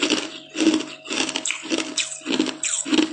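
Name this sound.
ice chewing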